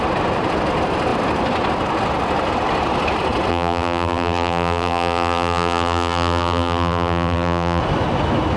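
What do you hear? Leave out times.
A diesel-hauled passenger train approaching and passing.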